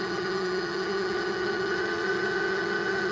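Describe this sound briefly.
Blade 200QX quadcopter's brushless motors and propellers whining steadily in flight, heard from a camera mounted on the craft.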